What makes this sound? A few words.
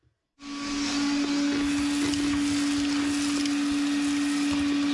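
shop vacuum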